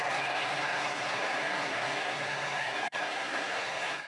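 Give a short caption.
Thermomix food processor running at high speed, its blades crushing ice cubes in the mixing bowl, a steady loud whir over a low motor hum.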